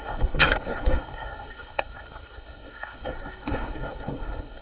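Water noise picked up by a camera in and at the water's surface: muffled sloshing and bubbling over a steady low rumble, with louder bursts of splashing about half a second in and again near the end.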